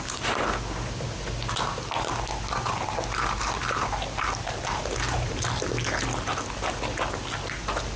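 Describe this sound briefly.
A dog licking and crunching up cookie crumbs: faint, irregular small crunches and wet licks, with a few louder crunches.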